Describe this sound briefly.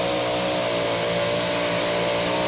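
Supercharged engine of a modified two-wheel-drive pulling truck running at full throttle as it hauls the sled.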